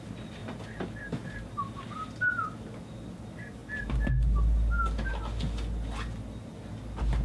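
A string of short whistled notes, rising and falling in a loose tune. A sharp click and a low thump from the table fall between them.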